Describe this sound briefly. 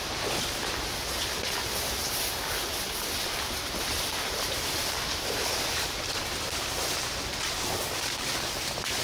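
Wind moving through forest leaves, with wind buffeting the microphone.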